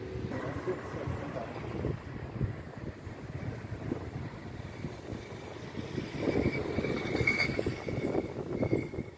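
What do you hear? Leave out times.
City street traffic: motor vehicles passing.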